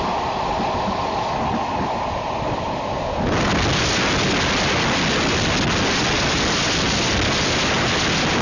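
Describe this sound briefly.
Passenger train running at speed, heard from inside the carriage: a steady rumble and rattle of the running gear mixed with wind rushing on the microphone.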